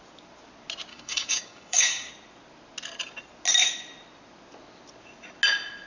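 Steel parallels clinking and scraping against the steel jaws of a Kurt milling vise as they are set in and moved: some light scraping, then three sharp clinks that ring briefly.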